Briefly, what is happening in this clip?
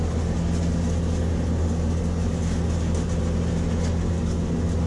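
New Holland grape harvester running steadily while picking, heard from inside its cab: a constant low engine drone with a fine mechanical clatter over it.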